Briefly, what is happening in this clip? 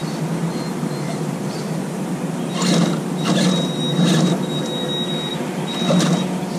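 Electric motor of a scale RC crawler truck, whining in short high-pitched spurts as it is throttled in stops and starts up a pile of wood chips.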